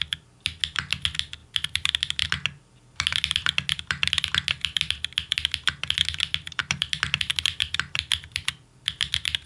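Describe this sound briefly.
Fast typing on a Geonworks F1-8X custom mechanical keyboard with lubed Everglide Dark Jade Black linear switches and GMK Rudy keycaps.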